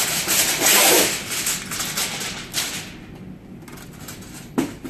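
Plastic bag rustling and crinkling as it is handled, loudest about a second in, then dying away, with a light knock near the end.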